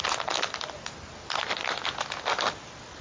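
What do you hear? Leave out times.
Plastic packaging crinkling as it is handled: short, irregular crackles.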